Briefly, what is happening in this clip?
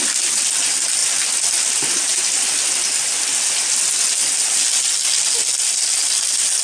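Heavy rain falling steadily on a wet concrete yard, with a stream of water gushing down from a roof spout and splashing onto the ground.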